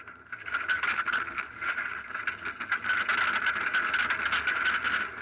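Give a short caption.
Rally car engine running hard at high revs, heard from inside the cabin, with loose gravel crackling and pinging against the underside.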